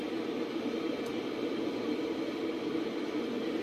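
Dell PowerEdge T420 server running after POST: a steady whir of its cooling fans, with a faint tick about a second in.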